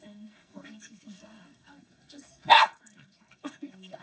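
Small dogs playing, with low, wavering growls through much of the stretch and one loud, sharp bark about two-thirds of the way through.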